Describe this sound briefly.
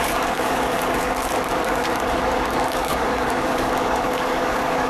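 Bench smoke extractor fan running with a steady whir and hum, with scattered light clicks and taps over it.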